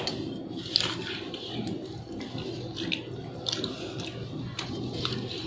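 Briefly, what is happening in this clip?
Metal spoons clinking and scraping against steel plates of rice, heard as scattered light clicks, with some chewing, over a steady low hum.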